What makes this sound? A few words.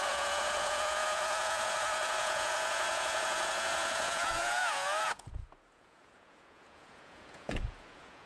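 chainsaw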